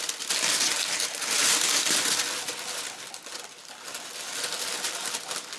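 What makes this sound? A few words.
tissue paper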